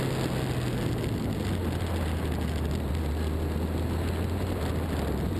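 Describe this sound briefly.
Lotus 61 Formula Ford's engine heard from the car's onboard camera, running at high revs under a heavy rush of wind and wet-track noise.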